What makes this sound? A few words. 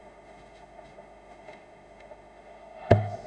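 dart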